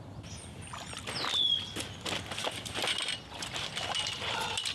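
Sloshing steps and splashes of rubber boots in shallow water and mud, with many small knocks and clicks. A bird gives a short falling whistle twice, about four seconds apart.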